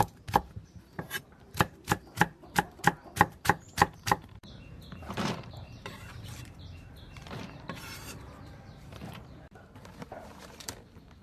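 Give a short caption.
A kitchen knife chopping carrot and long beans on a wooden cutting board.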